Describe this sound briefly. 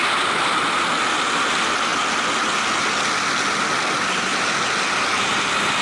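Motorcycle riding at speed: a steady rush of wind and road noise over the running engine.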